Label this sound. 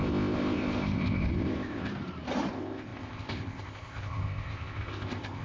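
garbage truck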